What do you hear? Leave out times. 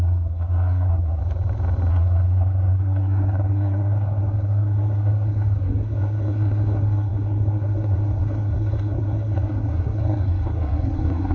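Motorcycle running along at road speed under a heavy, steady low rumble.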